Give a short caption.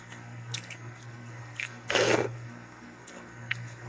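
A person eating rice with snail curry by hand: chewing and lip-smacking with small wet clicks, and fingers squishing rice on a steel plate.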